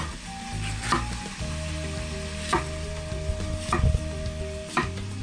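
Chef's knife slicing a green bell pepper on a wooden cutting board: six sharp knocks of the blade on the board, unevenly spaced about a second apart.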